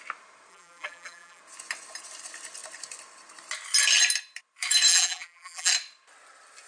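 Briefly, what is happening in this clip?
A spoon taps and scrapes in a tall glass.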